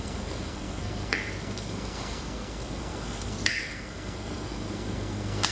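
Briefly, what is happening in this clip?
Wire snips cutting chicken wire.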